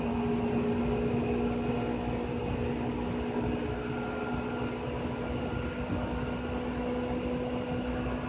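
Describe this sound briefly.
2000 series electric train running, a steady rumble of wheels on rail with drawn-out motor and gear tones that hold steady and creep slightly higher in pitch.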